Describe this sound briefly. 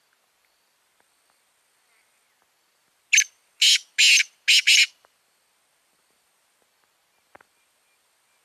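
A black francolin calling.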